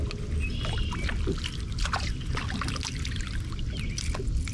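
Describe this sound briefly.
Lake water sloshing and lapping against a kayak hull, with scattered small splashes and ticks and a steady low rumble underneath.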